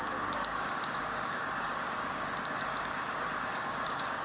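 Diesel engine of a KATO truck-mounted crane running steadily while the crane holds a suspended transformer.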